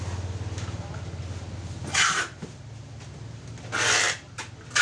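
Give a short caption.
Plastic wrapping rustling and a cardboard box being handled, in a series of short, sharp bursts.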